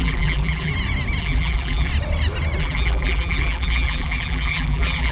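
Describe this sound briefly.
Many birds calling at once in a continuous, chattering chorus, with a low rumble of wind on the microphone underneath.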